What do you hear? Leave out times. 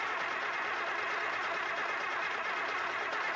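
Starter motor cranking a supercharged Cummins diesel tractor engine over steadily for nearly half a minute without it firing.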